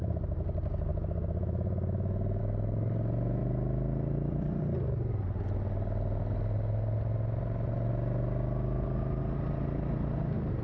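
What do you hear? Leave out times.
Suzuki Intruder 1400 motorcycle's V-twin engine running steadily at low speed.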